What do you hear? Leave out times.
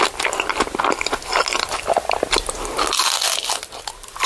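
Close-miked crunching and chewing of a crunchy hard-shell taco: a steady crackle of chewing with a few louder crunches spread through.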